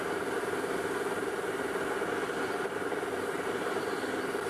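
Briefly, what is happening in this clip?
Metal lathe cutting a steel wheel blank, the tool shaving V-grooves into it: a loud, steady machining noise with a humming tone.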